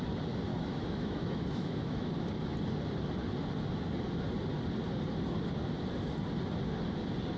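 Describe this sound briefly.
Steady cabin noise of an Airbus A380-800 airliner in cruise: a deep, even rush of airflow and engine noise, heard from inside the passenger cabin.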